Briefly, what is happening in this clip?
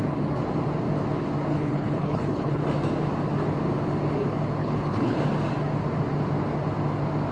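Steady rumble and hum of an MTR Kwun Tong line metro train heard from inside the car while it stands in the tunnel, with no wheel or track rhythm.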